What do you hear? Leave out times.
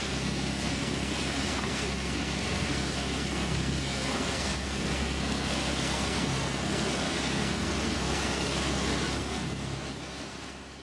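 Motorboat under way: its engine running with a steady low hum beneath the rush of churning wake water.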